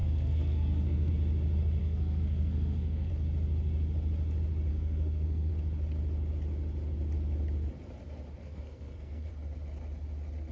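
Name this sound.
RC crawler motor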